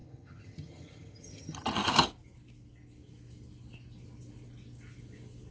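Stone artifacts being handled: a brief scrape and clack of rock about one and a half seconds in, over a faint steady hum.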